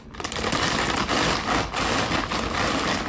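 Clear plastic zip-seal vacuum storage bag crinkling and rustling as it is pulled open and the compressed fabric inside is handled. Near quiet with a few small clicks at first, then dense crinkling from about half a second in, loudest a little past the middle.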